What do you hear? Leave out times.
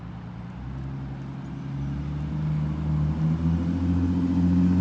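Ford Explorer Sport Trac's 4.0-litre V6 running through an aftermarket Magnaflow exhaust as the truck drives up at low speed.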